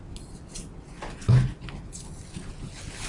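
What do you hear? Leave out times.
Paper towel rubbing and rustling against a plastic squeeze bottle's clogged nozzle as it is wiped clean.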